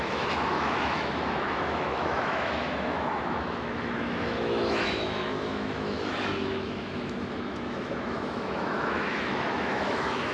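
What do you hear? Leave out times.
Road traffic passing on a bridge: motorbikes and cars going by one after another, their engine noise swelling and fading in turn.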